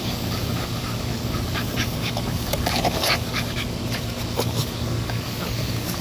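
American Bully puppies panting, with a few short sharp sounds a little after two and a half seconds in.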